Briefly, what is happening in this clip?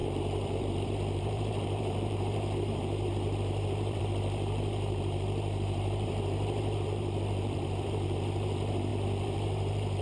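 Cessna 152's four-cylinder Lycoming piston engine and propeller running at low taxi power, heard close up from the wing.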